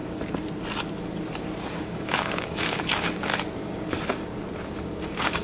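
Crumbly granola bars crackling and crunching as they are pulled apart and handled by hand on parchment paper, in several short bursts.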